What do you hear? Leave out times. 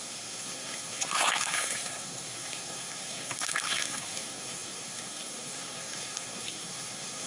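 Shallow lake water lapping and splashing faintly.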